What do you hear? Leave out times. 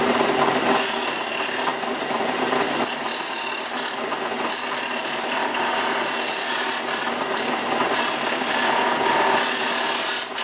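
Craftsman belt-and-disc sander switched on and running, its motor and abrasive giving a steady grinding whir as a piece of Lexan (polycarbonate) is pressed against it to round the corners.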